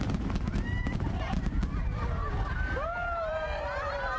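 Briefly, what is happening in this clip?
Fireworks display going off: dense, continuous crackling and popping of fountain and rapid-fire fireworks.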